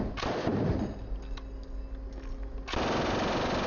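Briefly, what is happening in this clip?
IWI Negev 5.56 mm belt-fed light machine gun firing on full auto.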